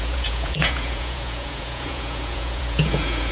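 Small plastic clicks as a smart plug's circuit board and housing are pried and handled: one sharp click about half a second in, a softer one near the end, and a few faint ticks, over a steady low hum.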